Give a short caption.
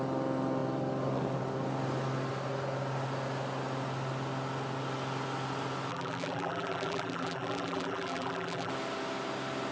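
Light aircraft's engine and propeller at takeoff power, heard from inside the cabin through the takeoff roll and climb-out: a steady, loud drone.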